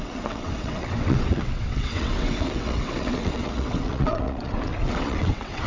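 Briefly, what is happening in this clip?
Mountain bike riding a trail: wind rumbling on the microphone over tyre noise, with scattered knocks and rattles from the bike.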